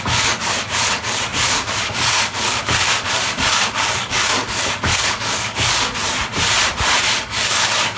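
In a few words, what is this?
sanding block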